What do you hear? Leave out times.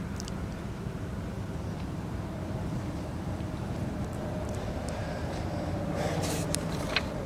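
Steady low rumble of distant road traffic.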